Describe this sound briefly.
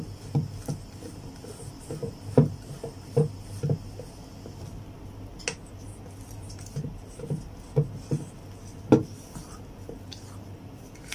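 Spatula stirring thick chocolate batter in a stainless steel bowl: irregular scrapes and light knocks against the metal, coming in clusters, over a low steady hum.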